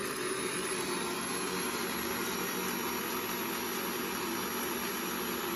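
Electric countertop blender running steadily, a constant motor whir with a thin high whine over it. It is churning coffee, sugar and a splash of milk into a froth.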